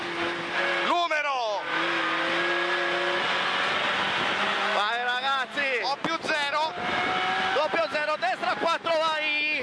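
Renault Clio N3 rally car's four-cylinder engine heard from inside the cabin under track driving, running at fairly steady revs with a quick drop in pitch about a second in and a slow rise around seven seconds, with raised voices over it in the second half.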